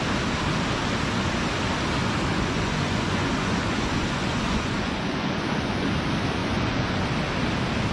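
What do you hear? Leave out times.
Gusty winter wind buffeting the microphone in a steady rush, mixed with the rushing of the river below.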